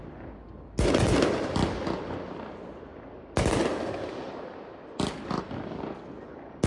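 Consumer 1.4G aerial fireworks going off: a series of sharp, loud reports one to three seconds apart, each trailing off, with three coming close together near the end.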